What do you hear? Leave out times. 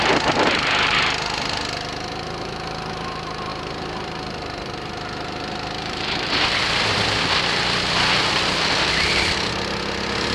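Birel N35 rental kart's engine running at speed on a track, its pitch and loudness rising and falling as the throttle opens and closes.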